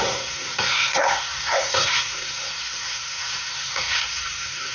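A spoon stirring a steel pot of okroshka, the chopped vegetables swishing in the liquid, with a few short clinks and scrapes against the pot in the first two seconds and one more about four seconds in.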